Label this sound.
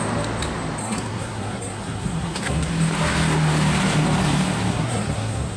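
vehicle engine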